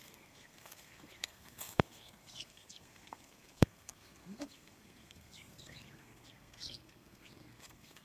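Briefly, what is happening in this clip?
Goats bleating in short, scattered calls while kids suckle at a nanny goat.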